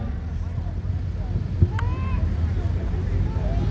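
Jeep engine idling with a steady low rumble, with faint voices of onlookers in the distance.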